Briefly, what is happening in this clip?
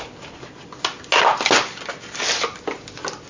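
A few light knocks of things being set down on a counter.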